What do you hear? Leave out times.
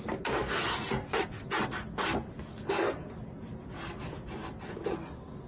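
Spatula scraping across the griddle under a pancake to loosen it for flipping.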